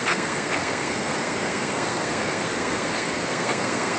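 Steady roar of rushing water from Niagara Falls, an even wash of noise, with one brief click about a third of a second in.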